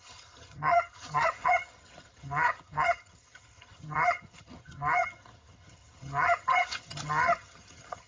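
Goose calling: about a dozen short, high honks, some in quick pairs, spaced roughly a second apart.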